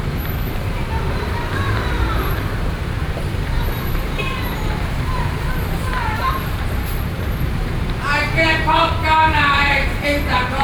Zhonghua St., Luzhou Dist., New Taipei City - Selling sound
In front the fruit shop, Selling sound, Traffic Noise, Binaural recordings, Sony PCM D50 + Soundman OKM II